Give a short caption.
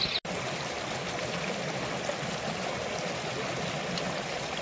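Shallow rocky stream flowing and splashing over stones, a steady rushing.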